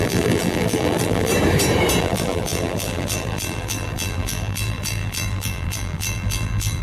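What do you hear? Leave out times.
VIA Rail P42DC diesel locomotive passing with a train of stainless-steel Budd HEP passenger cars.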